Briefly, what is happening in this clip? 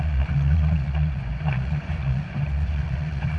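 Boat engine running steadily under way, with water rushing and splashing in the wake.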